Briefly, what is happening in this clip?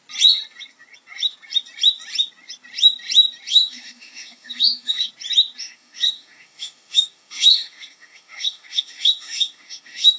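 Guinea pig squeaking.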